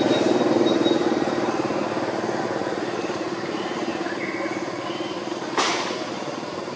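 A motor vehicle's engine hum, loudest near the start and slowly fading. A single sharp click comes about six seconds in.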